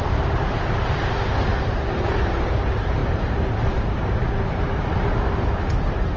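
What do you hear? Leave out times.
Wind buffeting the microphone while riding a bicycle: a steady, loud low rush of noise that stays even throughout, with a faint steady hum underneath.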